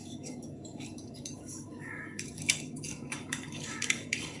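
Utility knife blade scraping and clicking against a stainless steel sink rim as it cuts through the old silicone seal along the granite countertop. It is a run of irregular scrapes and sharp ticks, the loudest about halfway through and two more near the end, over a steady low hum.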